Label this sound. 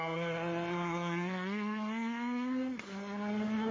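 rally car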